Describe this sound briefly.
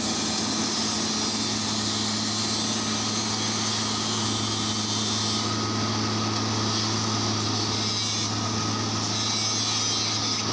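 Diesel engine of a 09-32 CSM track tamping machine running steadily as it works along the track.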